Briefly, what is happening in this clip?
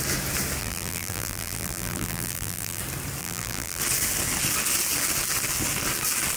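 Steak sizzling on a wire grill rack over a smoky wood fire, with the fire crackling in small pops.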